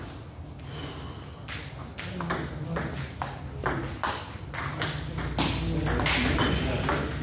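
Table tennis ball knocking off rubber paddles and the table during a serve and rally: a quick, irregular run of sharp clicks.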